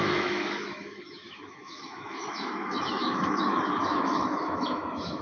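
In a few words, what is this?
traffic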